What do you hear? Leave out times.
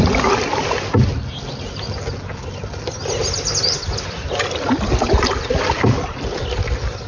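Canoe paddling: paddle strokes and water splashing and lapping at the hull, with a few sharp knocks. Wind rumbles on the microphone throughout.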